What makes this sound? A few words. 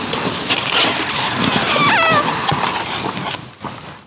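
handling noise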